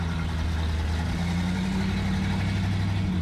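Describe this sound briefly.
Hot-rod V8 engine starting.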